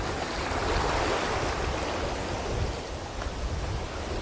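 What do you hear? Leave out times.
Ocean water sound.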